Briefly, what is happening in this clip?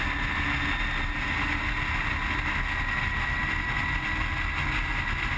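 Onboard sound of a Zero S ZF9 electric motorcycle at racing speed: the electric motor's whine slides up and down in pitch as the bike speeds up and slows, over heavy wind rush on the microphone and tyre rumble.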